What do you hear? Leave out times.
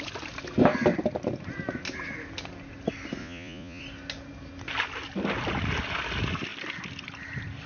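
Water splashing and trickling, with crows cawing in the background.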